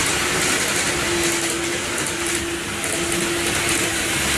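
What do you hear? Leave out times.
KATO N-gauge model electric trains running on the layout's track: a steady hum from the small motor with the rattle and clicking of the wheels on the rails.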